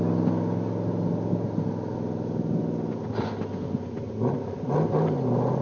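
1972 Ford Bronco's engine running under load as it crawls up a rock ledge, a low steady rumble that fades as the truck pulls away over the crest. A couple of brief louder bursts come near the end.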